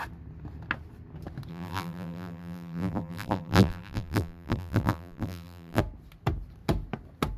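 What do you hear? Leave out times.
Plastic door-sill trim panel being pressed and snapped back into place by hand.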